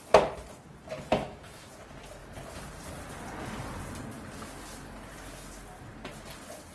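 Hands squishing and kneading a wet ground-meat, egg and milk meatball mixture in a plastic bowl, with two sharp knocks about a second apart near the start.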